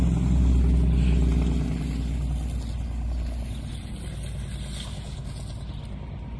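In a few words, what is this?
engine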